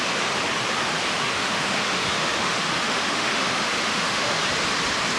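Heavy surf breaking, a steady, even rush of waves and foam with no pauses.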